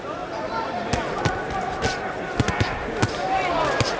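Boxing arena crowd noise with voices calling out, and a series of sharp thuds of gloved punches landing, spread from about a second in to past three seconds.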